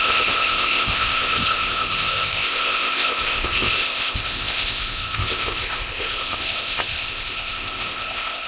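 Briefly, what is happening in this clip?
Electric enduro motorcycle ridden off-road: a steady high electric-motor whine over a continuous mechanical rattle of chain and running gear.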